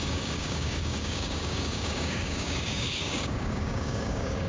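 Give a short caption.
Master Airbrush airbrush spraying black paint: a steady hiss of air over a low rumble, with stronger hiss surges as the trigger is pulled.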